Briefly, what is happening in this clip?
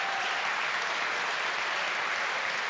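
Studio audience applauding, a dense, steady clapping from many hands.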